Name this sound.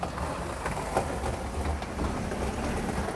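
background noise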